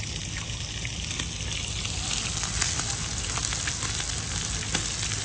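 Food sizzling in a frying pan on a portable camping gas stove: a steady hiss with scattered small crackles, getting a little louder about one and a half seconds in.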